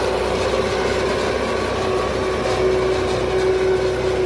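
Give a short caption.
Belarus 511.1 tractor's diesel engine running steadily under load as it pulls a disc harrow through the soil.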